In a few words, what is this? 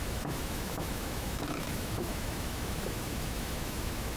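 crochet hook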